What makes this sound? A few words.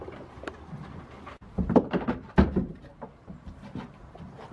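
knocking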